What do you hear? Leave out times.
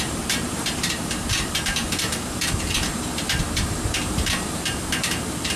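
Pit Boss gas griddle heating on high under a raw steak: rapid, irregular ticking and crackling over a low steady burner rumble.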